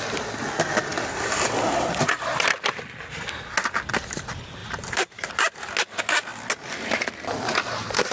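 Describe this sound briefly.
Skateboard wheels rolling on concrete, broken by sharp clacks of the board popping off its nose, flipping and slapping back down.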